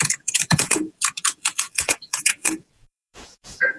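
Typing on a computer keyboard: a quick run of key clicks that pauses nearly a second about three seconds in, then a few more keystrokes near the end.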